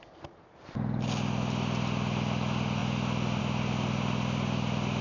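A small engine-driven fire pump running steadily under load, with the hiss of a water jet from the hose branch. Both start abruptly about half a second in.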